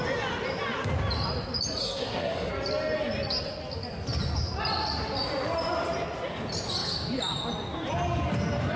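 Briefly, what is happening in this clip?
Basketball game on a gym's hardwood court: the ball dribbling and bouncing on the floor in repeated thuds, among the shouts of players and spectators, echoing in the large hall.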